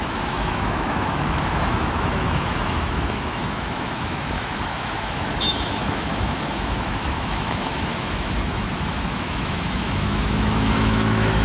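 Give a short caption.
Road traffic on a rain-soaked city street, over a steady hiss of rain and tyres on wet road.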